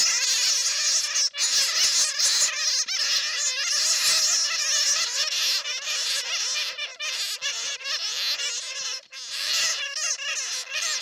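Many bats caught in a net squeaking and chattering together, a dense, continuous chorus of high squeals with a few brief breaks. This is a bat-lure call.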